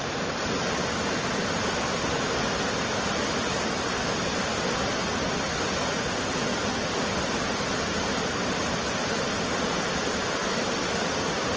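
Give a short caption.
Waterfall pouring into a churning plunge pool: a steady, unbroken rush of white water.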